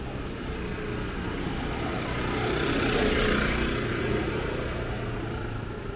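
A motor vehicle passing close by, its engine and tyre noise swelling to a peak about three seconds in and then fading.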